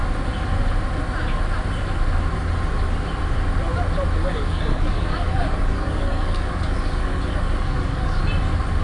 新屋福興宮, Taoyuan City - In the square of the temple
In the square of the temple, Bird call, Tourists, Hot weather, Binaural recordings, Sony PCM D100+ Soundman OKM II